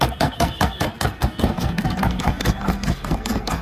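Rapid hand-stirring of aloe vera juice in a plastic jug: a green plastic stirrer clatters against the jug's sides and splashes the liquid, about seven strokes a second.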